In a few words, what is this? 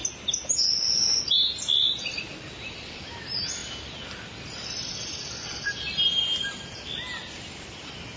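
chirps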